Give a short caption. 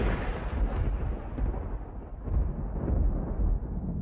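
Thunder.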